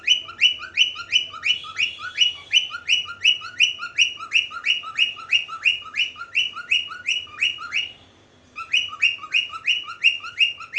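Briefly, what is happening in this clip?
Cockatiel chirping.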